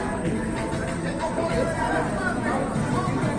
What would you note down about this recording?
one minute for this corner: Vetrinjska ulica and Tkalski prehod